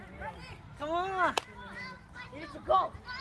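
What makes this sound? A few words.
children shouting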